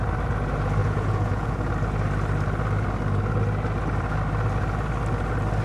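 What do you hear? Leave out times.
A boat engine running steadily at an unchanging low pitch, with a hiss of wind and water over it.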